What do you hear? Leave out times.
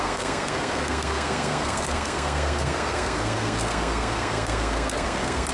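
Small light clicks and rustles of a crankbait's treble hooks and a small fish being handled while the hook is worked out of its mouth, over uneven low rumbling on the microphone.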